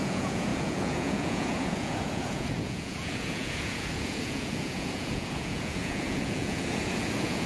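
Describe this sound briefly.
Rough sea surf: big waves breaking and white water washing up the beach in a continuous rush of noise, with no let-up.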